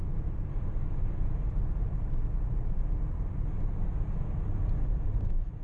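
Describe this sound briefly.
BMW X5 4.4i's 4.4-litre V8 and tyre noise on the move.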